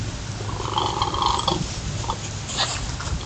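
Young raccoons foraging in grass: a short pitched call about half a second in, then a few rustles and clicks near the end, over the trail camera's steady low hum.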